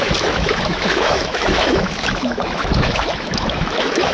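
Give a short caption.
Water splashing and slapping against the bow of a sea kayak as it is paddled through choppy sea, in an irregular run of splashes.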